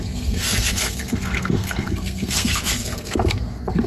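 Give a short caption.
Water splashing and dripping in irregular short bursts, with small clicks and knocks between them.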